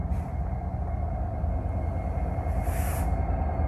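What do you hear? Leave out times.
Ferromex freight train's diesel locomotives running with a steady low rumble.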